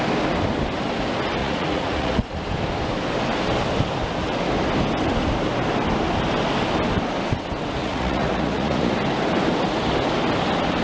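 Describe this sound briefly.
Coast Guard rescue helicopter hovering close overhead: a steady, loud rush of rotor and engine noise, with its downwash buffeting the microphone.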